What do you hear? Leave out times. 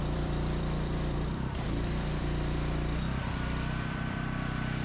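Petrol engine of a 3,500 PSI direct-drive pressure washer running steadily, its pump drawing water from a holding tank and spraying it through the wand with a hiss. The engine note shifts briefly a few times.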